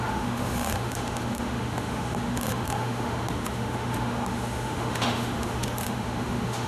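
Screwdriver prying staples out of a vinyl snowmobile seat cover: brief scraping and a few sharp clicks as staples pop free, over a steady background hum.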